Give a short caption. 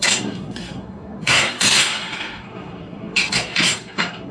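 Steel rod pieces and hand tools clinking and knocking against a steel welding table as they are handled and set down.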